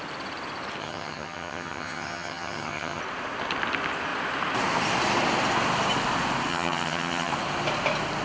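Road traffic noise, growing louder about three and a half seconds in as a vehicle goes by.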